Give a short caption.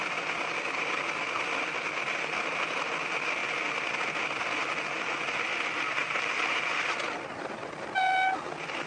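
Sanriku Railway 36-200 diesel railcar running through a tunnel: a steady running noise of engine and wheels on rail.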